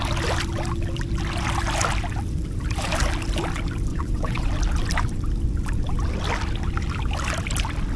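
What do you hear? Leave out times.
Small sea waves lapping and splashing at the shore in quick, uneven washes, over a low steady rumble and a faint steady hum.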